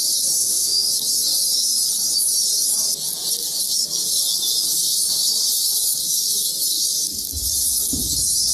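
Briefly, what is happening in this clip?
A steady, loud high-pitched hiss that flickers without a break, with a faint low murmur beneath it.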